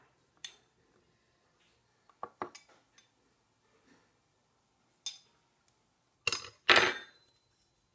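Metal clinks and scrapes of a spoon against a metal garlic press as Play-Doh is cleared from it. There are scattered sharp clinks, a quick run of three a little under 2.5 s in, and the loudest two close together near the end, the last ringing briefly.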